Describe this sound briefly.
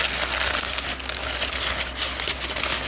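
Paper bag being crinkled and crumpled by hand: a continuous run of dry, sharp crackles with no pauses.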